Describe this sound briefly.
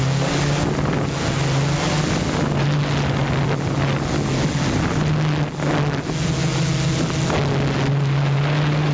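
Steady low mechanical hum with a few fainter overtones, shifting slightly in pitch a couple of times, over a rushing of wind on the microphone.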